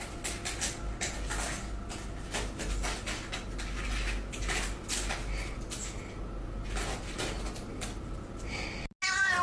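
Domestic cat meowing and yowling over a noisy, low-rumbling home recording with scattered sharp clicks; after a cut near the end, a cat gives a short wavering call.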